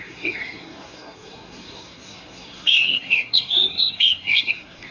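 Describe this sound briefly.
Oriental magpie-robin (kacer) singing in three bursts of quick, clear whistled notes that rise and fall, with short pauses between the bursts.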